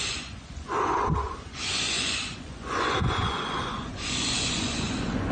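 A man breathing slowly and deeply, in through the nose and out through the mouth: three airy in-breaths alternate with two lower, rounder out-breaths, each out-breath carrying a brief low puff.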